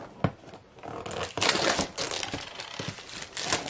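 Clear plastic shrink-wrap being peeled and crumpled off a cardboard toy box, crinkling in irregular bursts that grow louder and busier from about a second in. A single sharp tap about half a second in.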